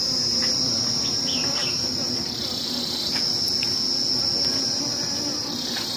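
A singing insect's steady, high-pitched trill, which breaks off twice for under a second, over a faint low hum of honeybees at their colony.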